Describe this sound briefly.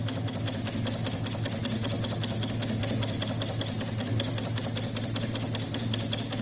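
Small home-built Stirling engine running steadily on the heat of a spirit-lamp flame, its moving parts making a fast, even mechanical clatter over a steady low hum.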